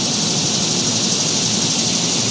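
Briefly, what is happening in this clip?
Cicadas buzzing.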